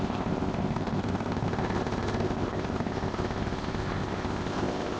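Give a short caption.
Military transport helicopter descending and landing.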